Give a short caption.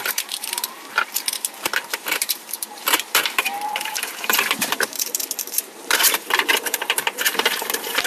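Bachmann E-Z Track sections, plastic roadbed with metal rails, clicking and clattering as they are handled and snapped together into an oval.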